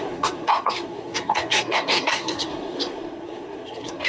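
Scissors snipping through a sheet of colored paper: a quick run of short cuts in the first couple of seconds, then a pause, then a couple more snips near the end.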